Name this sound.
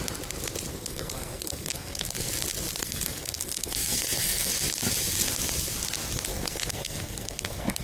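campfire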